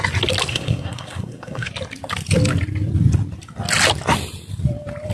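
Seawater trickling and dripping off a longline as it is hauled by hand over a wooden boat's gunwale, with scattered light clicks and knocks from the line and its gear.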